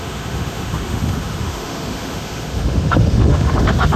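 Wind rumbling on the microphone, growing stronger a little before the last second, with a few short Pekin duck quacks near the end.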